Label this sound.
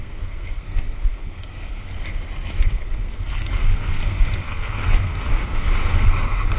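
wind noise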